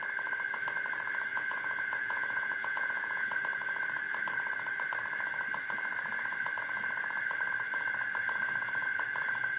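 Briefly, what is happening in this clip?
H0-scale model steam locomotive running on the layout.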